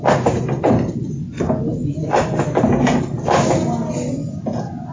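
Light metal clicks and knocks, about seven at irregular intervals, as a pipe clamp's sliding jaw is handled and worked onto a half-inch steel pipe.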